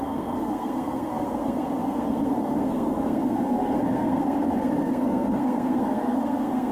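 DIY sheet-metal furnace running hot with a brushless multicopter motor as its blower: a steady rush of forced air and flame with a faint high whine. It grows slightly louder about halfway through.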